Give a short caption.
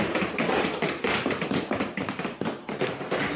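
Small dogs wearing boots running on a hard floor: fast, irregular tapping of booted paws.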